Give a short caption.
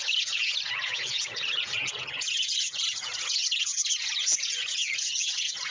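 A flock of budgerigars chattering and warbling continuously, many high chirps overlapping.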